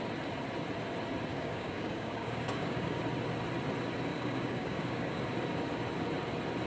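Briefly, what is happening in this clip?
Steady mechanical hum with a few held tones.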